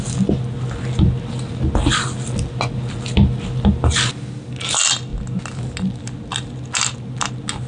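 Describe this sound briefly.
A spatula folding and pressing thick, heavy cookie dough in a stainless steel mixing bowl: irregular soft scrapes and squishes.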